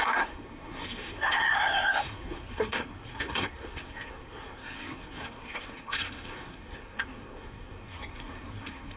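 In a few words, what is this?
rooster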